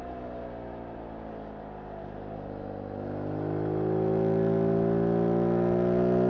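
Zontes U1 125 motorcycle's single-cylinder 125 cc engine through its stock exhaust, heard on board. Its revs fall off the throttle for the first two seconds, then rise steadily and louder as it pulls for about five seconds, and drop sharply just before the end as the throttle closes.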